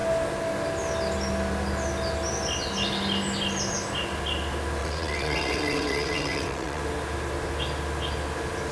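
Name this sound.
bird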